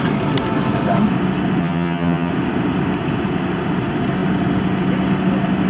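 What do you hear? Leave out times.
Steady cabin noise inside an Airbus A380 taxiing before take-off: a constant rumble of engines and air conditioning.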